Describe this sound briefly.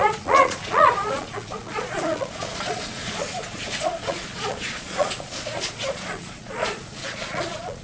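Two-day-old vizsla puppies squeaking and whimpering as they crowd in to nurse.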